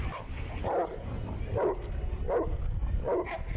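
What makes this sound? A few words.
dog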